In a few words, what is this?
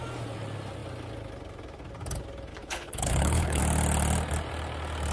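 tractor engine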